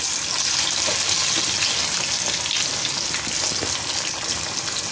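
Taro-leaf pakoras deep-frying in hot mustard oil in a kadhai: a steady sizzle thick with fine crackling.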